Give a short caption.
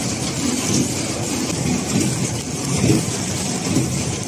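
Snack packaging machine running: a steady hiss with irregular soft knocks and rustles as filled plastic chip bags come off the conveyor and pile up.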